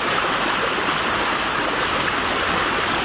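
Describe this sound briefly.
River water flowing steadily, an even, unbroken rush of water.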